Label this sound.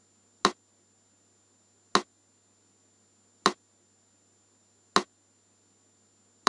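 metronome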